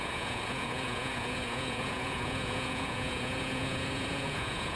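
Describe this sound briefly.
The 500cc engine of a winged micro sprint car at racing speed, heard loud on the on-board camera, its pitch rising and falling again and again as the throttle opens and closes.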